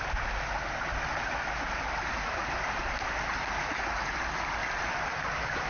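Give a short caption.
A small brook rushing steadily under a footbridge.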